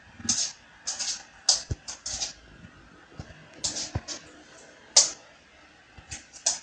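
A whippet's claws clicking and tapping irregularly on a hard floor as it steps and paws at a bug, stopping about six and a half seconds in.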